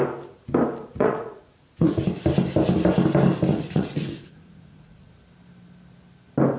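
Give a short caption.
Folded paper towel rubbed briskly back and forth over a wooden tray, buffing beeswax and oil sealing paste into the wood.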